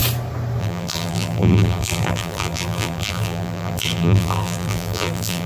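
Close-up eating sounds of fried chicken wings: lip smacking and chewing clicks, with a short hum of pleasure about one and a half seconds in and another about four seconds in. A steady low hum sits underneath.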